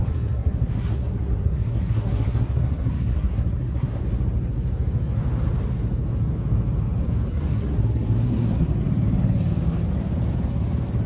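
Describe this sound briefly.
Small boat moving over choppy lake water: a steady low motor rumble mixed with wind buffeting the microphone and waves slapping the hull.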